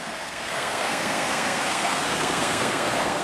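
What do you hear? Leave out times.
Surf breaking and washing up a sandy beach, a rushing noise that swells and ebbs in long surges, with wind buffeting the microphone.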